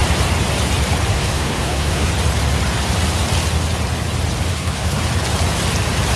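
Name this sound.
wind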